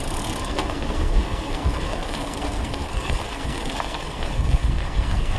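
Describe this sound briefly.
Mountain bike riding over a gravel and packed-dirt path.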